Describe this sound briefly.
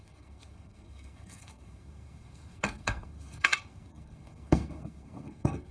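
Handling noise from working on a vinyl-wrapped tennis racket on a cutting mat. Light rubbing comes first.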